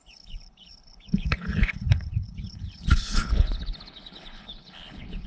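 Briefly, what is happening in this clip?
Backyard chickens calling with short, high chirps over a steady high insect trill.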